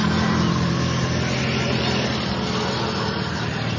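An engine running steadily in the background, a low even hum that does not change.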